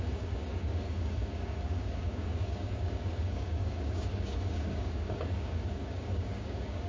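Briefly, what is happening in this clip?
Steady low machine hum.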